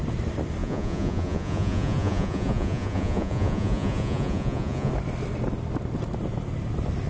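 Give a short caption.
Wind rushing over the microphone of a moving motorcycle, with the engine running steadily underneath along with road noise.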